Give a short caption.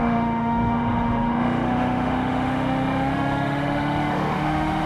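2022 Camaro SS 1LE's LT1 6.2-litre V8, heard from inside the cabin, pulling hard with its pitch rising through the revs.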